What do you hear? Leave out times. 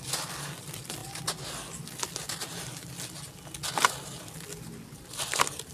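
Hands crumbling and crushing dry, dusty red dirt clumps, handfuls of crumbs falling back onto the pile in irregular crunches and crackles.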